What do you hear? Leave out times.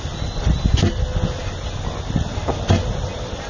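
Toothed galvanized steel pipe bailer dropped again and again into a hand-drilled well hole.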